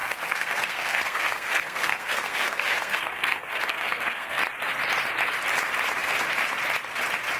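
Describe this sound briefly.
An audience applauding by hand-clapping.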